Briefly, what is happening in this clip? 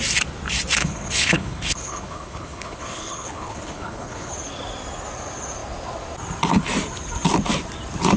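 Knife slicing vegetables held in the hand: a string of crisp ticks as the blade cuts through tomato and onion.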